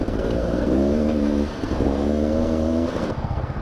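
Dirt bike engine under way, its pitch climbing twice with a short dip between, as on an upshift. After about three seconds it falls to a lower, rougher running.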